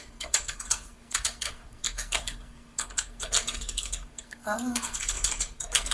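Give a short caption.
Computer keyboard being typed on: quick keystrokes and shortcut presses coming in irregular bursts.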